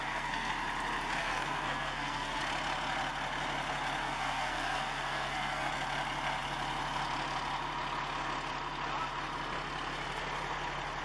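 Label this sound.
fire truck engine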